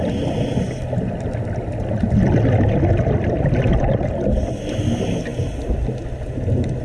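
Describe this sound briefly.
Underwater sound.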